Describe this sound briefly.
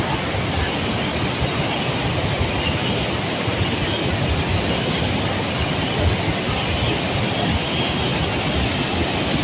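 River water rushing over boulders below a dam's open spillway, a steady, unbroken noise of white water.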